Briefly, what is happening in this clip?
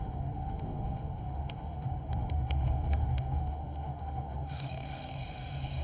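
Steady wind and road rumble on a bicycle-mounted action camera riding along a rough lane.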